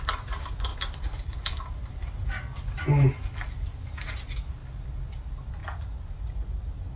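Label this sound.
wrapper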